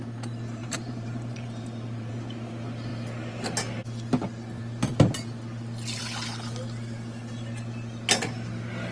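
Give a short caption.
Stainless-steel kitchenware knocking and clinking as freshly strained fish broth is handled.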